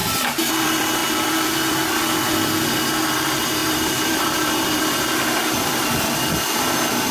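Green Bosch cordless drill with a flat spade bit running steadily as it bores a hole through the plastic wall of a water butt, starting up about half a second in.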